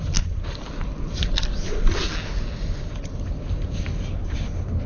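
Baitcasting rod and reel being handled: a few sharp clicks, two of them about a second apart, and faint scraping and rustling.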